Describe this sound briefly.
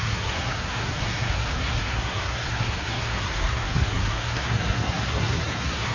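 Heavy rain falling steadily onto open floodwater, an even hiss with a constant low rumble underneath and a few sharper drip hits.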